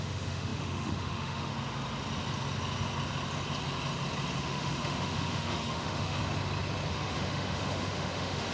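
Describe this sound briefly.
Alsthom AHK diesel-electric locomotive running with a steady low engine hum as it reverses slowly toward the listener, growing steadily louder.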